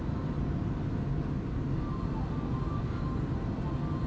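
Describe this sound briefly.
Changzhou Metro Line 1 train car with a steady low running rumble as it slows to a stop at the platform.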